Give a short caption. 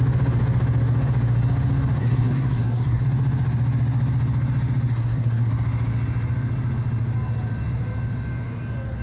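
Amtrak California bilevel passenger train departing, its diesel locomotive at the rear running with a steady low drone along with wheels rolling on the rails.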